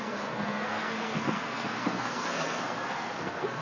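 Steady road traffic noise from cars passing on the street, with a faint low engine hum.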